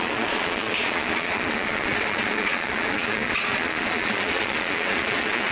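Steady hum and hiss of running electric fans, with a handful of light clicks and taps of the slush machine's plastic bowl and syrup bottle being handled, the sharpest about three and a half seconds in.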